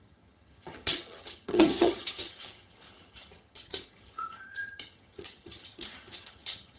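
A golden retriever moving about right against the camera: claws clicking on a hard floor and knocks and rubs from the handling, loudest about one and a half seconds in. A short high squeak, rising a little in pitch, sounds near the middle.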